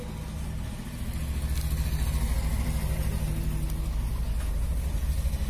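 A steady low rumble that grows louder about a second in.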